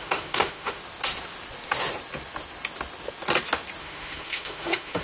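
Laptop keyboard keys clicking in irregular, scattered taps, with a brief rustle about one and a half seconds in.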